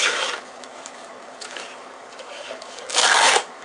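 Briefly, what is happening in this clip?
Cornstarch being sifted through a stainless mesh sieve, with a hand tapping the sieve over a glass bowl.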